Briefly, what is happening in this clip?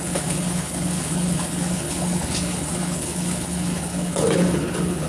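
Tomato sauce simmering softly in a frying pan over a steady low hum.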